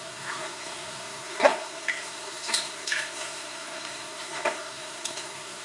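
Water dripping from a hand papermaking mould of wet pulp into a plastic tub as a sponge dabs the underside of the screen: a handful of faint, separate drips and squelches, the loudest about one and a half seconds in.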